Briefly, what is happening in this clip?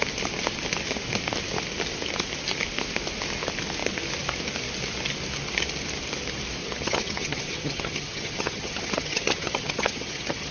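Steady rain falling, many single drops ticking sharply over a constant hiss.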